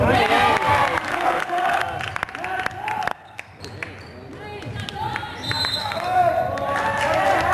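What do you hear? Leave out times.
Basketball game sounds on a hardwood gym floor: a ball bouncing.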